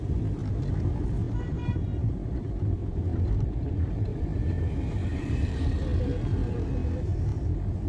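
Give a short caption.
Steady low rumble of motor-vehicle road traffic, as heard while travelling along a city road, with a faint horn toot or two in the background.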